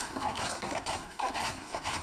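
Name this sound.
hand plane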